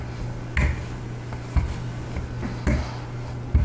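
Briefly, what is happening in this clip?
Irregular sharp taps and knocks of kitchen tools (metal cookie cutter, spatula, rolling pin) on a stone countertop and metal baking sheets as gingerbread dough is re-rolled and cut out, a few knocks louder than the rest. A low steady hum runs underneath.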